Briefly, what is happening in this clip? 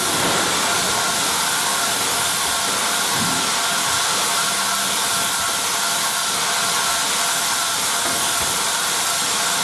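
Airless paint sprayer's gun hissing steadily as it sprays PVA primer through a 1221 tip at about 2200 PSI, the trigger held down almost continuously.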